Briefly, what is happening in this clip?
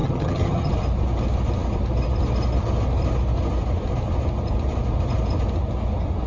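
Inside an Alexander Dennis Enviro400 MMC double-decker bus on a Scania N250UD chassis under way.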